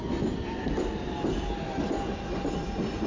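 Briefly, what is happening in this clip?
An R160B Siemens subway train pulls into the station and rolls past, its wheels rumbling and clacking over the rail joints. A thin whine falls in pitch as the train slows toward a stop.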